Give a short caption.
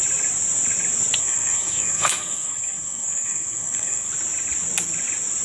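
Steady, high-pitched drone of insects in tropical forest.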